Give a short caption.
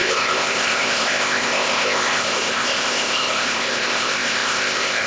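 4x6 horizontal metal-cutting band saw, driven by a treadmill DC motor on a PWM speed controller, running steadily as its blade cuts through a 3/4-inch bar of 1018 steel.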